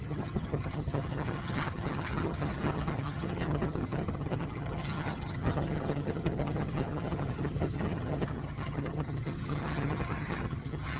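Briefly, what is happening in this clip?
Wind buffeting the microphone, a loud low rumble that rises and falls, with a couple of brief lulls.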